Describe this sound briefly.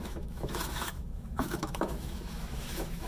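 Cardboard packaging and plastic bubble wrap rustling and crinkling as items are lifted out of a shipping box.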